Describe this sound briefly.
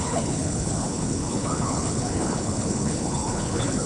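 A steady high insect drone over a low outdoor rumble.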